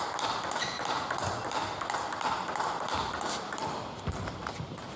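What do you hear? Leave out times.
Table tennis rally.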